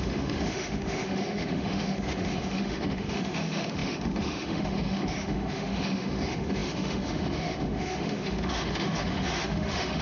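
Ioline twill cutter running, its carriage motors whirring with a steady hum as the blade head moves over the twill cutting out patch shapes.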